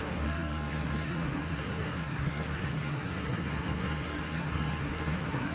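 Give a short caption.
Steady low hum with a hiss over it, from the stove while rasam heats in a steel pot.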